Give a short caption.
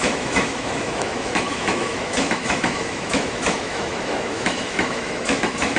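JR East E231 series 1000 and E233 series 3000 electric multiple unit pulling away from a standstill.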